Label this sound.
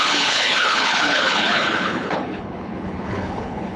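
miter saw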